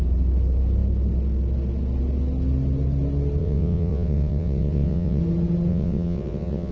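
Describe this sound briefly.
MAZ-105.065 city bus running under way, heard inside the passenger cabin.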